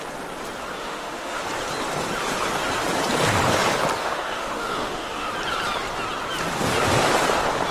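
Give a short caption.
Sea surf.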